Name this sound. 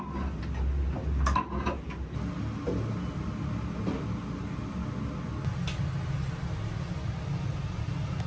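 kitchen strikes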